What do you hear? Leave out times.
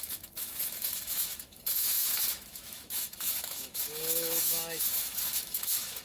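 Aluminium foil crinkling and rustling in irregular bursts as it is folded and pressed tightly around a brisket.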